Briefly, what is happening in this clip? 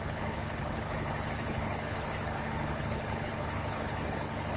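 Diesel engine of a 46 m truck-mounted boom concrete pump running steadily while the hydraulic boom unfolds.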